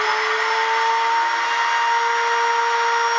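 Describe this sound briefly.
Trim router running at full speed as its bit rounds over the edges of a wooden 2x4 frame: a steady high motor whine with the hiss of the bit cutting wood.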